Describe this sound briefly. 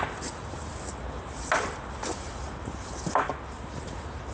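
Wooden staffs clacking together in a paired staff drill.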